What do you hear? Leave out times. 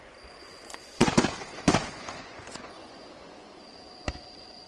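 Aerial fireworks shells bursting.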